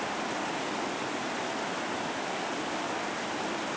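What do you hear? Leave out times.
River rapids: whitewater rushing steadily over rocks, a loud, even wash of water noise.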